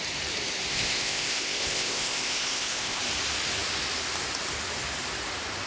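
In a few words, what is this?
stream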